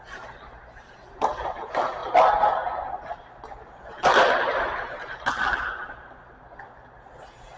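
Sharp cracks and smacks of hockey sticks and pucks on the ice, about five in quick succession, each trailing off in the echo of the rink.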